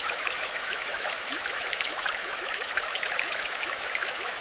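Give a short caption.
Aquarium bubbling: a steady, dense stream of small bubbles, mostly high-pitched, with no pauses.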